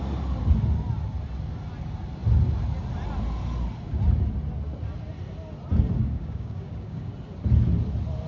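Large barrel drums of a marching drum corps struck together in a slow, even beat, one deep boom about every two seconds. Under the beats run a low vehicle rumble and crowd voices.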